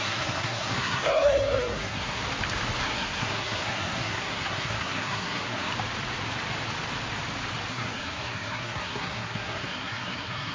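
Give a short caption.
Steady rushing of running water.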